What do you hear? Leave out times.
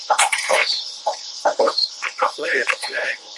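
Steady high-pitched insect chorus, likely cicadas or crickets, buzzing throughout.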